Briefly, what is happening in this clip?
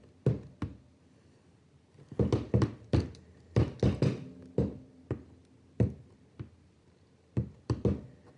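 A puppet's padded hands and feet knocking and tapping on a tabletop as it is worked, in irregular clusters of thunks.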